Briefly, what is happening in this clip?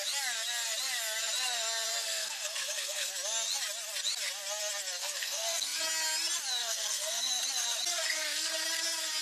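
Small electric power tool running continuously, its motor pitch wavering up and down irregularly as it is pressed against the work.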